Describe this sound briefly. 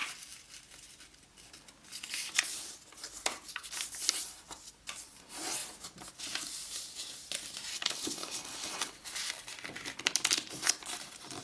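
A sheet of paper being folded and creased by hand.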